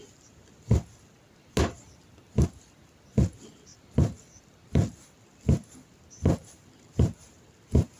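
Embroidery needle punching through fabric stretched tight on a frame: a steady run of ten short popping taps, one about every 0.8 seconds, one for each stitch.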